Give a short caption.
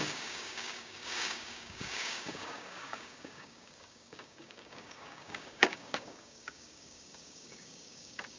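Cardboard shipping box being opened and unpacked: tape slit, cardboard flaps and styrofoam packing handled, and plastic wrap rustling.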